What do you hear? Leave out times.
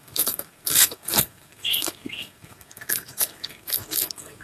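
Scales being scraped off a whole snakehead fish against the blade of a boti.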